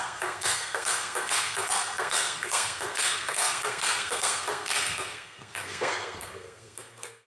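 Table tennis rally: the ball clicks sharply off the bats and the table in quick alternation, several hits a second, with one bat faced in Nittaku Monophonic inverted rubber. The hits die away about six and a half seconds in.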